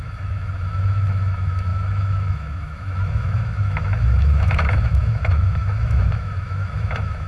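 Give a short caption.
Jeep TJ running at low speed while crawling over rocks, heard as a steady low rumble from a hood-mounted camera.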